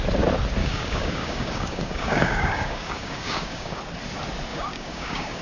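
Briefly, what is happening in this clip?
Wind buffeting the microphone on a moving dog sled, over a steady rushing noise from the sled running on a packed snow trail behind a running dog team.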